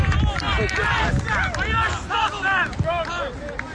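Several raised voices talking and calling out at a distance, with low rumbling bursts on the microphone early on.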